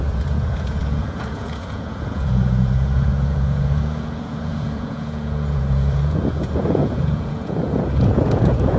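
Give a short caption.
Diesel engine of a John Deere crawler dozer running and working, its pitch rising and falling as it loads up and eases off.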